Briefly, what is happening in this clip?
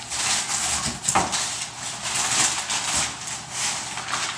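A large cardboard shipping box being opened and handled: cardboard rustling and scraping as the flaps are opened and the box is pulled about, with scattered knocks and thumps.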